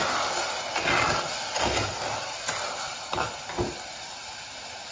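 Sugar syrup sizzling in a pan while it is heated to dissolve the sugar for caramel, with a spatula stirring and scraping through half-melted lumps of sugar a few times. The scraping thins out toward the end.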